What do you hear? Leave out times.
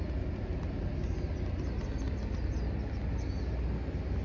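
A steady low engine rumble, with scattered short, high bird chirps over it.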